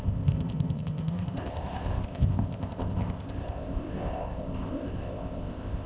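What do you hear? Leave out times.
Kenworth T680 semi truck's diesel engine running, heard from inside the cab as the truck drives slowly, its pitch rising and falling as the driver shifts and changes speed, over a low road rumble.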